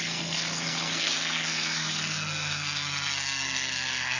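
North American P-51 Mustang's Packard Merlin V-12 at climb power on a low pass, its engine note dropping in pitch about halfway through as it goes by.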